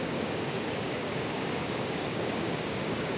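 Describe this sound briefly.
River rapids rushing over rocks into a pool: a steady, unbroken rush of water.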